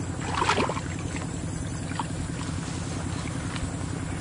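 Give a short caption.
Irregular sloshing and splashing of shallow muddy water as hands dig and grope in the mud for fish, with a louder run of splashes late on as she wades through the water. A faint steady low hum runs underneath.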